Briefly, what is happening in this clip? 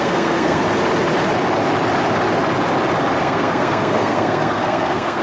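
Helicopter engine and rotor noise, loud and steady, with no break.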